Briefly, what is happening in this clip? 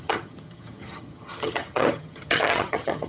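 Stiff clear plastic clamshell packaging being flexed and pried apart by hand.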